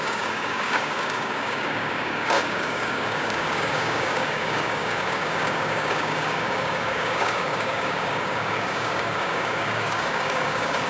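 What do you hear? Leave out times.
Tractor-mounted RASCO MAXIMA crane mower running, its HYDRA mowing head cutting grass and weeds on a bank over the steady drone of the Claas Arion 620 tractor's engine.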